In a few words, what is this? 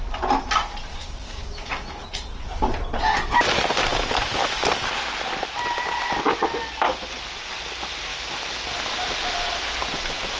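chicken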